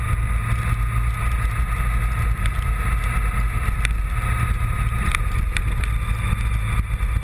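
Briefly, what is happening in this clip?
Honda VFR750 motorcycle's V4 engine running at a steady cruise, its pitch drifting slowly, under a heavy rush of wind on the microphone, with scattered light ticks.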